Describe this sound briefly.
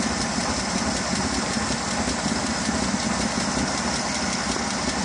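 1955 Fargo truck's flathead straight-six with twin carburettors idling steadily through stock mufflers.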